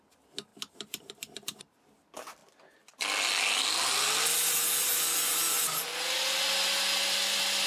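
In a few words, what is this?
rotary tool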